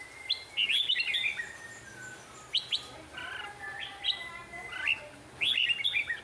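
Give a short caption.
Red-whiskered bulbul singing.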